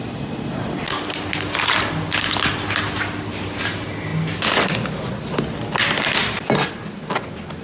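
Plastic packaging of a stack of wonton skins crinkling and crackling in sharp clicks as it is handled and opened on a plastic cutting board. A few fainter taps of a cleaver follow near the end.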